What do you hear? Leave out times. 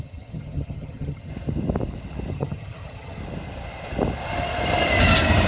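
Freight train passing at speed.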